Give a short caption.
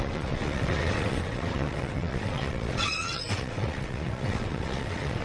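Narrow-gauge train running with a steady rumble of wheels on the rails.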